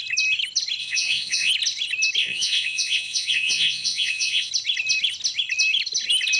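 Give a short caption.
Lure recording of prenjak lumut and red-headed prenjak (tailorbirds) calling.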